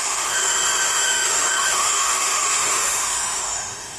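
Corded electric drill running steadily as its bit bores into a wooden plank, then released about three seconds in, its whine falling in pitch as the motor spins down.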